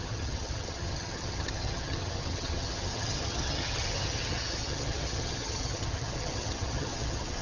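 Steady road noise of a car driving, heard from inside the cabin: a low rumble of engine and tyres with an even hiss over it.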